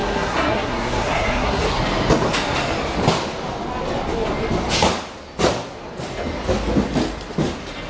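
Busy street ambience: a steady low rumble of traffic and background voices, broken by a series of sharp metallic clanks and knocks, the loudest about five seconds in. These are market stall frames of metal tube poles being handled and fitted together.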